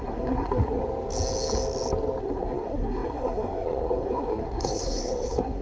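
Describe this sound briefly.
A yellowfin tuna being fought from a kayak: a rod is pumped and a conventional reel cranked over a steady rumble of sea and wind, with a low hum.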